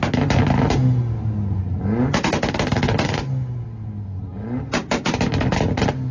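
Tuned car engine bouncing off a two-step launch-control rev limiter: about a second of rapid exhaust pops and bangs, repeated about every two and a half seconds, with the engine note dropping and climbing again between the bursts.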